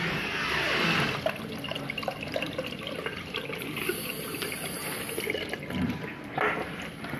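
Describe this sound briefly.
Tap water running into a ceramic wash basin and down the drain as hands are washed under it, with a few sharp knocks standing out over the flow.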